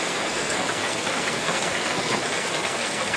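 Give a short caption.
Heavy rain pouring onto a clay-tile roof, a dense, steady hiss and patter without letup.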